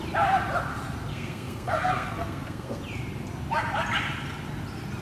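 A dog barking three times, about one and a half to two seconds apart.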